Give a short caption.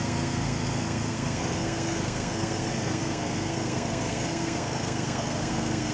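A 3 kW remote-start portable generator's engine running steadily under a heavy load of about 2.8 kW.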